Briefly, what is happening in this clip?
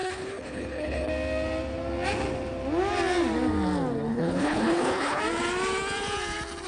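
Racing engines revving hard as vehicles accelerate down a drag strip. The engine pitch climbs and drops several times.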